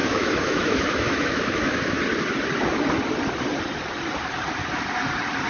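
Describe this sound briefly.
Bernina Express electric train of the Rhaetian Railway running, heard from an open carriage window: a steady rush of wheel and rail noise mixed with wind.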